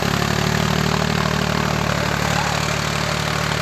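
John Deere 5310 tractor's three-cylinder diesel engine running steadily under load, a continuous low drone as the tractor strains against a taut pulling rope.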